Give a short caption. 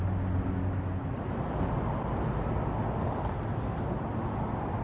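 Motor vehicle noise.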